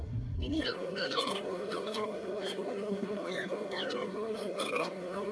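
Repeated short, high-pitched falling cries from an animal, several a second, over a steady background hum.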